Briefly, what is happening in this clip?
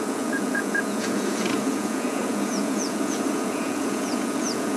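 Game-drive vehicle's engine idling steadily.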